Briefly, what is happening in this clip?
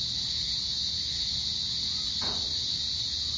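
Evening chorus of crickets and other insects, a steady high-pitched trilling, over a faint low rumble, with a few short faint chirps scattered through it.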